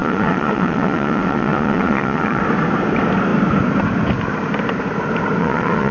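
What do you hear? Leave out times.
Diesel-hauled freight train of empty car-carrier wagons rumbling steadily as it moves away down the line.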